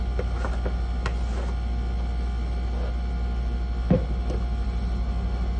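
Steady low hum, with a single sharp knock about three and a half seconds in as a plastic jar of bouillon is set down on a glass cooktop.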